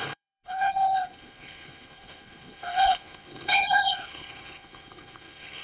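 Domestic cat meowing three times, about one, three and four seconds in; the middle meow is short and the other two are longer.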